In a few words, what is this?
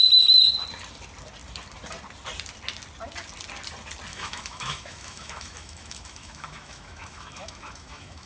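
whistle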